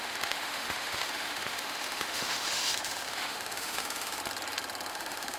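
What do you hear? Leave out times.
Steady mechanical running sound with a low hum and an irregular clicking clatter, starting abruptly.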